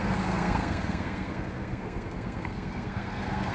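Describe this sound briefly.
Yamaha Soul GT 125 scooter's single-cylinder four-stroke engine running on a test with its cylinder head cover and exhaust freshly refitted.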